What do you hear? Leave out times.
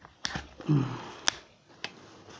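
Small screwdriver clicking and scraping at a screw that will not loosen, one of the screws fixing a model car to its cardboard packaging, with cardboard rustling and creaking as the tray is handled. Sharp clicks come at uneven intervals throughout.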